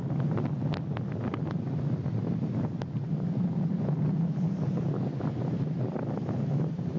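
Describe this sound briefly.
Strong storm wind buffeting the microphone in a loud, steady rumble, with surf breaking on the shore underneath.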